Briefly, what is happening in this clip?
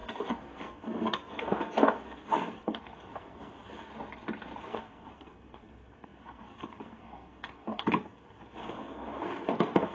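Footsteps crunching and scraping over a floor littered with debris and broken glass, coming in irregular clusters with a few louder crunches.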